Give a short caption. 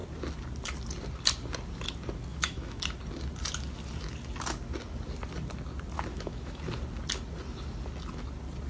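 Close-up eating sounds: crisp breaded fried pork chop and vegetables being bitten and chewed, with sharp, irregular crunches throughout.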